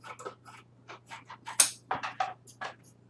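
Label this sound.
scissors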